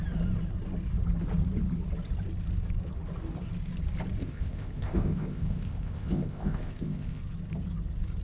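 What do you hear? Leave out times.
Steady low rumble aboard a small boat at sea, wind buffeting the microphone, with scattered light knocks.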